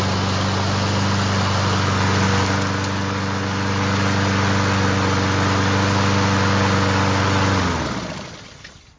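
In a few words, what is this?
lawn mower engine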